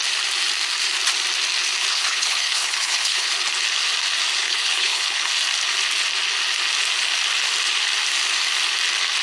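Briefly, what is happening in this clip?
Meat and cherry tomatoes sizzling in a frying pan on a gas camping stove.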